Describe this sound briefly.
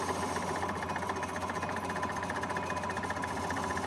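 Metal lathe running with its tool cutting in the bore of a truck axle flange, a steady, high whine of metal cutting with a rattling undertone.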